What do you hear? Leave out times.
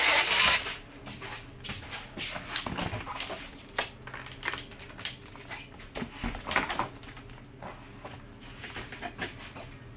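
Handling noises from a KYT motorcycle racing helmet and its visor: irregular small plastic clicks, taps and rustles.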